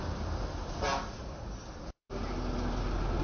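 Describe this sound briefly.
Heavy laden dump trucks driving past on a road.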